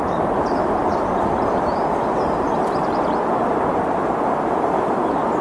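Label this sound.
birds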